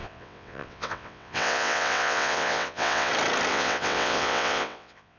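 Power wrench spinning a socket to run down and tighten the last subframe bolt, running in three short stretches over about three seconds.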